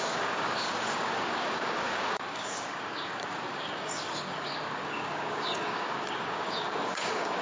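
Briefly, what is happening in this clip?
Open-air ambience of wind noise with birds chirping throughout.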